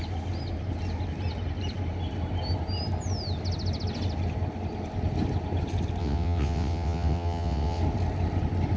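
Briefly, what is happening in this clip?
Diesel locomotive approaching with a steady low engine rumble that grows gradually louder as it nears.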